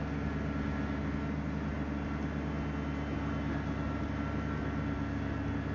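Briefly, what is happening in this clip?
Kubota compact tractor's diesel engine running steadily under load while its mid-mount mower deck cuts grass, the blades engaged.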